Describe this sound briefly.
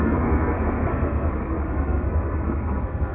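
Empty ethanol tank-car freight train rumbling away into the distance, its noise slowly fading.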